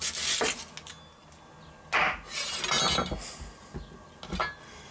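Chef's knife cutting through onion and zucchini on a wooden cutting board: a few separate cuts, each a short crunch ending in a knock of the blade on the board.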